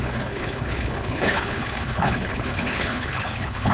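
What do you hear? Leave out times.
Thick rava kesari being stirred and turned with a spatula in a small pan over a gas flame: a steady soft sizzle with three or four short scrapes of the spatula against the pan. The pudding comes away from the pan without sticking, the sign that it is done.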